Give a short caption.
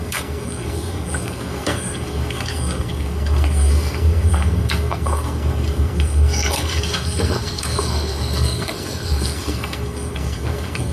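Mouth-close sounds of someone sipping a drink from a plastic mug.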